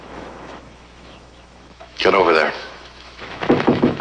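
Short spoken lines from a voice in a 1950s TV drama soundtrack: one phrase about two seconds in and another starting near the end, over a faint, steady hiss in between.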